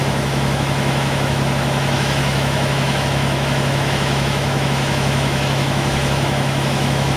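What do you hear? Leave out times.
Fire apparatus engine running steadily at constant speed while pumping water onto the burning yachts, a deep unchanging hum under a rushing hiss of water spray.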